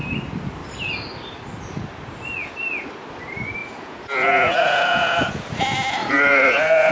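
Sheep bleating: about four loud wavering bleats starting about halfway, one of them lower-pitched, after a few faint high chirps.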